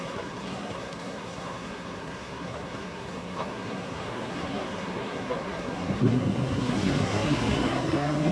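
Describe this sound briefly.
Street traffic noise.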